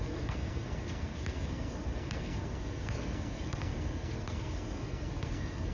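A basketball bouncing on an outdoor hard court: about nine sharp bounces a little under a second apart, like a steady dribble, over a steady low background rumble.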